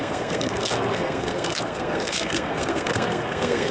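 Trading-card foil pack being opened and its cards handled: a few short, sharp crinkles and clicks over faint background chatter.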